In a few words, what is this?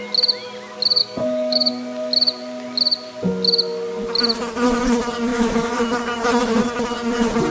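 insect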